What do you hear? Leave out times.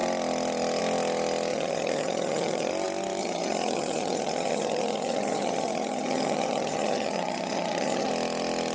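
Mini power weeder's small petrol engine catching as the starter cord is pulled. It runs fast.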